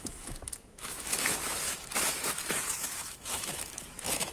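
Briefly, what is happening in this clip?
Plastic mailer bag crinkling and tearing in irregular bursts as it is pulled off a cardboard box, with a couple of dull knocks.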